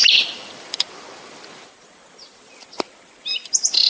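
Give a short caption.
Birds chirping.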